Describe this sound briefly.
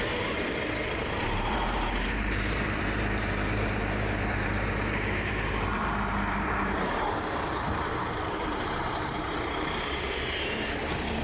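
Heavy diesel engines of a Shantui SD16 crawler bulldozer and an excavator running under load, a steady deep rumble that swells and eases several times as the machines push against the stump.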